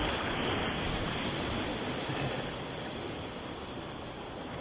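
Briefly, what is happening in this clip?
Small sea waves breaking and whitewater rushing up the sand, heard close to the water surface.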